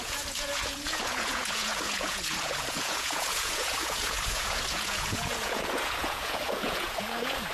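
Water splashing and sloshing, with many quick irregular splashes, as people wade and work a fishing net by hand in shallow water.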